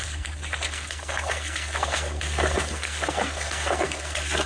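Footsteps wading through floodwater on a road, each step splashing and sloshing, in a run of irregular splashes, with rain falling on the water.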